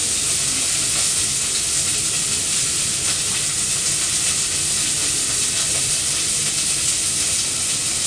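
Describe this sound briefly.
Steady, even hiss, strongest in the high range, with faint scattered ticks.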